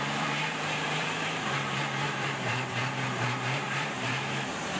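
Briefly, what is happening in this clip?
Nissan Patrol 4x4's engine held at steady low revs as it crawls up a steep muddy bank.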